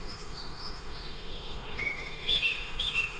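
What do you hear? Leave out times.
Birdsong from several birds.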